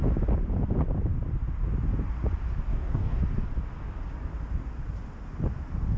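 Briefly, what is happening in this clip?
A low, noisy rumble.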